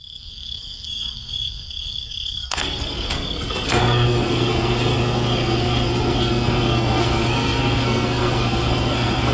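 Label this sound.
toy concrete mixer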